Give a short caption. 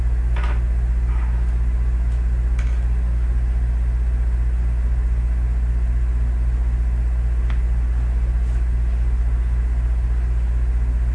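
A steady low hum with an unchanging pitch and level.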